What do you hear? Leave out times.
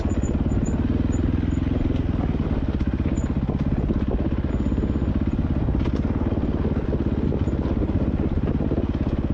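Husqvarna 450 dirt bike's single-cylinder four-stroke engine running steadily while riding singletrack. Its pitch rises and falls a little as the throttle changes.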